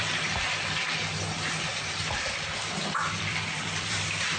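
Chicken and ground tomato sizzling in a frying pan, stirred with a wooden spatula that knocks and scrapes the pan a few times. A steady low hum runs underneath.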